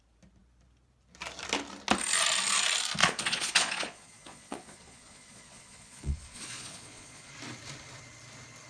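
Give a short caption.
Small balls and plastic toy parts rolling, rattling and clicking through a home-built chain reaction.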